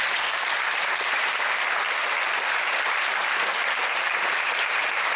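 Lecture-theatre audience applauding steadily.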